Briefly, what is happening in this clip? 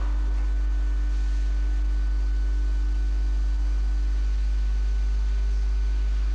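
Steady low hum of a CNC tool grinding machine running.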